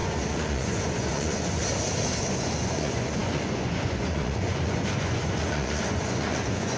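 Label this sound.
freight train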